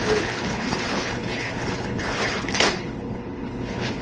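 Parchment paper rustling and crinkling as a wrapped roast of lamb is opened, with a sharp rustle just before three seconds in, then quieter.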